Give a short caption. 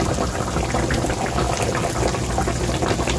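Steaks simmering in gravy in a skillet: a steady bubbling with fine crackles.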